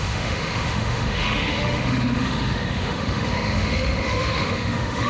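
Automatic meat floss frying machine running: its motor-driven stirrer turning through the meat floss in the pan, a steady mechanical noise with a low rumble.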